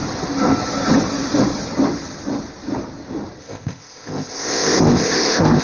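Steam locomotive working slowly: even exhaust puffs about two a second under a steady hiss of steam. The sound dips briefly about three and a half seconds in, then comes back with the hiss swelling loud near the end.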